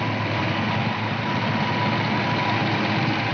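Freshly rebuilt Boss 302 V8 engine running steadily just after it has been started, still in its break-in period.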